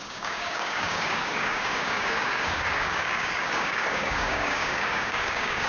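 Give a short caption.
Audience applauding.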